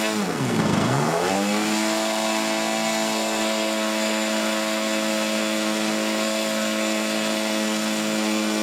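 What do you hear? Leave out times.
Titan 62 cc two-stroke gasoline engine of a giant-scale RC aerobatic plane on a ground test run, turning its propeller.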